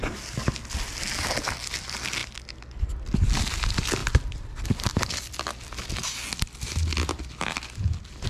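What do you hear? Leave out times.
Bubble wrap and plastic packaging being crinkled and torn open by hand, an irregular run of rustles and sharp crackles with a couple of short pauses.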